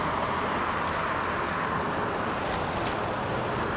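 Steady road traffic noise from cars passing on a busy city street, heard from a moving bicycle.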